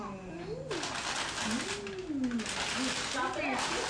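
Tissue and wrapping paper rustling and crinkling as a present is unwrapped, loudest from about a second in until just before the end, over wordless rising-and-falling 'ooh'-like voice sounds.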